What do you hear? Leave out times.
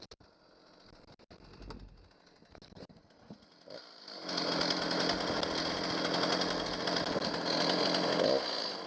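Stihl 029 two-stroke chainsaw engine running steadily.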